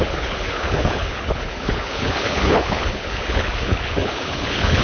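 Category 4 hurricane winds and wind-driven rain blowing steadily, with gusts buffeting the microphone in a low rumble.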